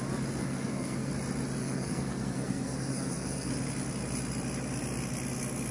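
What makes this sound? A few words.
engine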